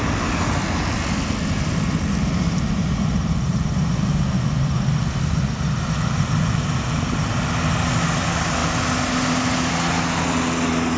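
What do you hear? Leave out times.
Jet engine noise from a departing Boeing 737-900ER's twin CFM56-7B turbofans at takeoff thrust: a steady roar with a deep rumble.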